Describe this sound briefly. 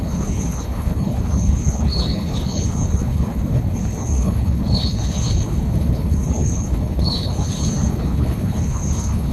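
Birds calling in a garden.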